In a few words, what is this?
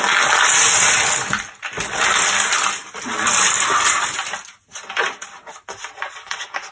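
puzzle pieces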